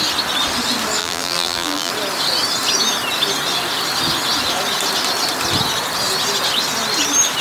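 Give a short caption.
Songbirds chirping and singing in a busy background chorus, thinning out later.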